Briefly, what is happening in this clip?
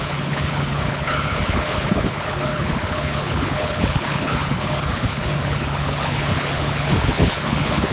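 Bell buoy's bell ringing at irregular intervals, its clappers struck as the buoy rocks in the swell.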